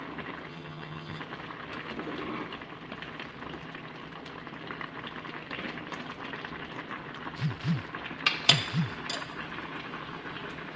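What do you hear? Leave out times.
Steady bubbling hiss of a pot of pasta at a rolling boil.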